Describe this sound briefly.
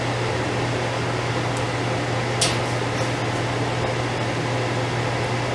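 Steady hum of a vent fan, with a few short clicks and knocks as hot canning jars are lifted out of the water-bath canner with a jar lifter and set down on a wooden board.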